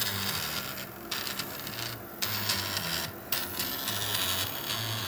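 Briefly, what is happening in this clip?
Stepper motor on a RepRap Prusa II 3D printer's X axis, driving the carriage back and forth by toothed belt. Its whine steps between pitches as the speed changes, with several brief stops between moves.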